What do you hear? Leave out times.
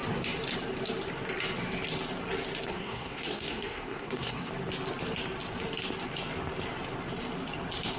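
Ring-necked parakeet gnawing and crunching at a round object held in its foot.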